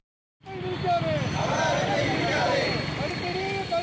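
A brief silent gap, then roadside ambience: several people's voices overlapping over a steady traffic rumble.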